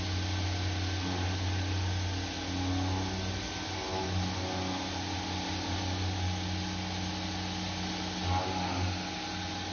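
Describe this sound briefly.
CNC machining center face-milling a metal plate with a 50 mm Tetrafeed high-feed cutter carrying five inserts, giving a steady low drone. The plate is full of holes, so the cut is interrupted.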